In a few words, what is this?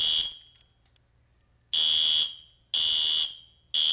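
fire alarm horn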